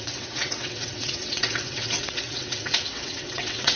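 Pork bacon sizzling in a pan, a steady crackle with many small pops, over a faint low steady hum.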